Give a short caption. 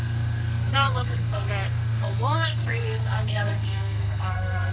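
Vehicle engine idling, a steady low hum heard from inside the cab.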